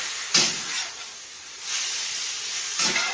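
Chicken pieces sizzling and steaming in a hot frying pan with a little water and no fat, as a spatula stirs them and scrapes the pan: once about half a second in and again near the end.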